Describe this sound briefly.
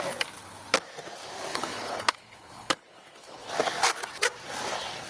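Skateboard wheels rolling over concrete skatepark ramps, broken by about half a dozen sharp clacks of the board striking the concrete and ramp edges.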